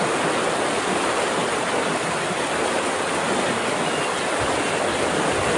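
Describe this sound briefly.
Steady rush of water pouring out of a concrete culvert pipe and churning into a creek.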